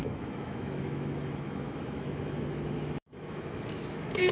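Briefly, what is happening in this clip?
Steady engine and road hum of a vehicle moving through city traffic, heard from inside the vehicle.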